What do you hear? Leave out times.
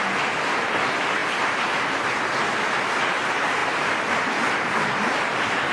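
Large audience applauding steadily in a big concert hall: the even clatter of many hands clapping at once.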